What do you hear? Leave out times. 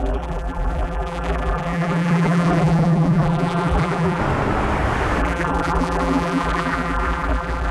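Freight train of covered hopper cars rolling past close by.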